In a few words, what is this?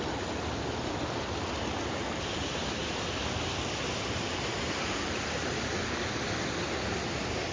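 waterfall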